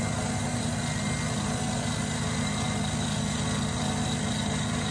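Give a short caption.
Small combination lathe-mill running steadily, its spindle turning an end mill as the table is fed across for a light climb-milling pass on a metal part held in the vise.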